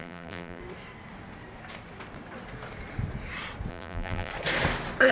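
Pigeons cooing in a loft, low, soft repeated coos coming in during the second half.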